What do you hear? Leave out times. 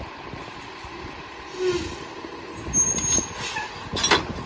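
Heil PT1000 rear-loader garbage truck on a Freightliner chassis.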